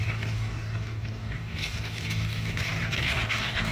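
Pembroke Welsh corgi puppies panting in quick, rapid breaths, strongest in the second half, over a steady low hum.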